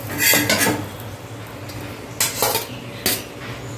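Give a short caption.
Metal spatula clinking and scraping against an iron pan and a steel plate as omelette pieces are lifted across: about six sharp clinks spread through, over a steady low hum.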